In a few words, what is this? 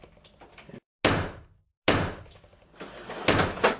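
keyboard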